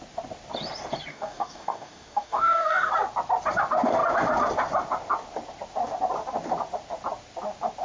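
A flock of chickens clucking, breaking out about two seconds in into loud, panicked squawking and commotion as the birds scatter in alarm, then dropping back to clucking, with one more loud squawk near the end.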